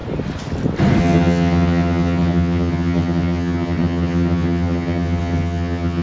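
Ferry engine running with wind and water noise, heard from on board, a faint steady hum over a low rumble. It starts after a brief stretch of wind at the quay and cuts off abruptly near the end.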